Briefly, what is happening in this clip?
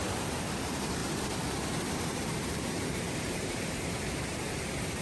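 Dingmans Falls rushing.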